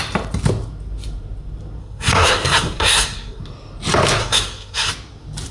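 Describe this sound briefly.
Kitchen knife cutting a red onion on a white plastic cutting board. First come a few separate cuts and knocks as the onion is trimmed and halved.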